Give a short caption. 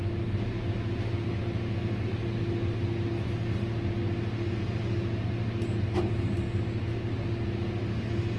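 Tower crane machinery heard from inside the operator's cab: a steady hum with a constant mid-pitched tone while the crane carries a suspended roof cassette, with a few faint clicks.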